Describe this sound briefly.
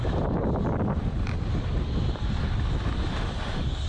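Wind rushing over the microphone of a skier's body-mounted camera during a fast run, with the scrape and hiss of skis on hard-packed groomed snow.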